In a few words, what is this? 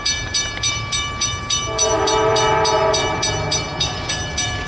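train horn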